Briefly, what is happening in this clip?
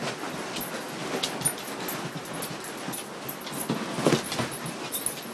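Two Siberian husky puppies play-fighting: faint, irregular scuffling of paws and mouths, with a few brief, louder dog sounds.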